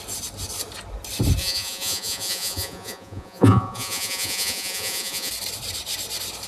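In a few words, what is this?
wire brush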